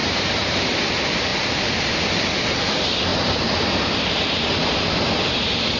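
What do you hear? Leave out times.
Cyclone-force wind and heavy rain blowing steadily.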